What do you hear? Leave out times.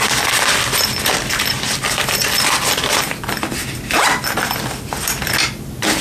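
Singer 503A Rocketeer sewing machine running at an even speed, stitching.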